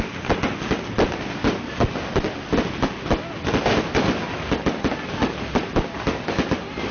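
Fireworks going off: a rapid run of sharp bangs and crackles, several a second, without a pause.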